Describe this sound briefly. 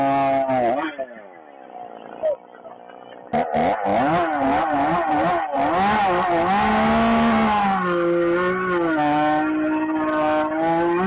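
Competition chainsaw engine revving hard, its pitch repeatedly rising and falling as the throttle is worked.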